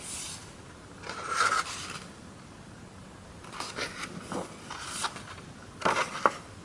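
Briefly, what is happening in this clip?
Pages of a large photobook being turned by hand: several short, quiet paper swishes and rustles.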